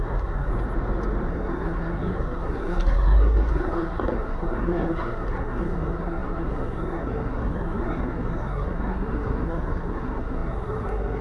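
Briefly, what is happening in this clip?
Steady drone of a car's engine and road noise heard inside the cabin by a dashcam.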